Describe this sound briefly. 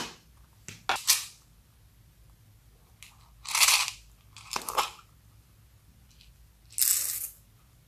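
Small plastic toy containers being clicked open and shut and their contents of slime and kinetic sand emptied into a glass dish: about a dozen short separate clicks, crackles and sticky crunching handling noises with quiet gaps between.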